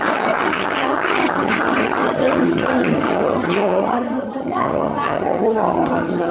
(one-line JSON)
{"title": "bonifazius, bürknerstr. - jazz concert", "date": "2011-02-12 23:35:00", "description": "cooljazz concert in the store", "latitude": "52.49", "longitude": "13.43", "altitude": "50", "timezone": "Europe/Berlin"}